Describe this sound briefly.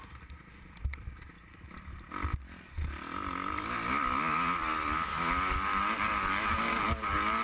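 Motocross bike engine revving up and down as the throttle opens and closes, pitch rising and falling over and over.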